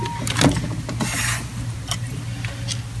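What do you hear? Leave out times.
Hand screwdriver driving screws through a steel concealed hinge into wood: a scatter of small metal clicks and taps.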